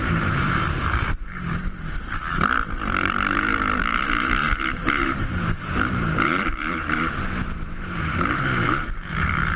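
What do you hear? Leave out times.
Dirt bike engine revving up and down again and again as it is ridden hard around a motocross track, heard from the rider's helmet camera.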